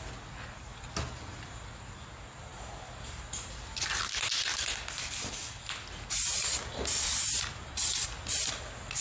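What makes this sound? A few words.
spray can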